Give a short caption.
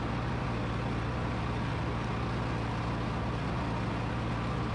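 Ford 1710 tractor's three-cylinder diesel engine running steadily under load while it pulls a grooming mower through grass.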